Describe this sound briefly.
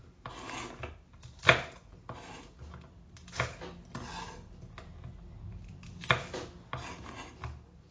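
Chef's knife cutting pea pods on a wooden cutting board.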